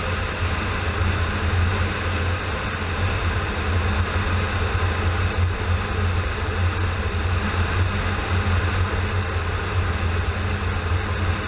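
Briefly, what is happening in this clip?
A 2009 Yamaha FZ6R's inline-four engine running steadily at cruising speed, mixed with the rush of riding wind on the camera's microphone.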